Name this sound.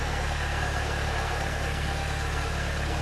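tractor engine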